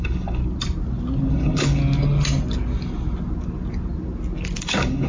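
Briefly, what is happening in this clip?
Dungeness crab being eaten: the shell cracks and crunches in scattered sharp snaps, with chewing in between.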